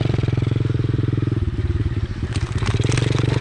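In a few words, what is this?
motorcycle engine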